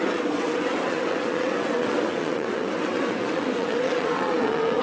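410 sprint cars' methanol V8 engines running at race speed around a dirt oval, a steady drone whose pitch wavers slightly as the cars circle the track.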